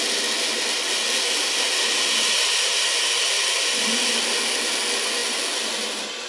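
Turkey vulture hissing: a long, steady breathy hiss that fades away near the end.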